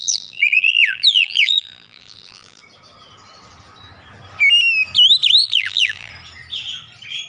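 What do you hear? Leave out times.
Oriental magpie-robin (kacer) singing loud, rapid, varied whistled phrases.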